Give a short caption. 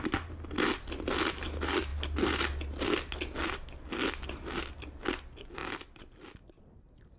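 Close-up crunchy chewing of a crisp baked cheese cracker set with kaki no tane rice crackers.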